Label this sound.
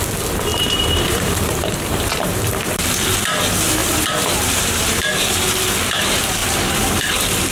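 stir-frying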